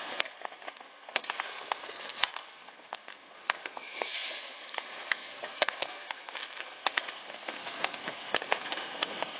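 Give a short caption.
Many New Year's fireworks, rockets and firecrackers, going off at once: a continuous crackle with frequent sharp bangs and a few short whistles.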